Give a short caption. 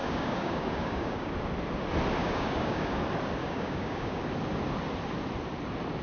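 Ocean surf breaking and washing up a sandy beach.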